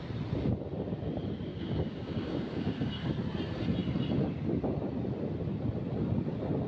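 Motorcycle riding on a road: steady wind buffeting on the microphone over the engine and road noise.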